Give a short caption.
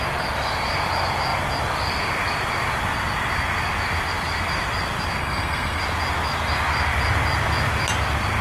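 Crickets chirping at night.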